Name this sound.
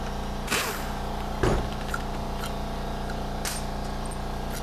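air compressor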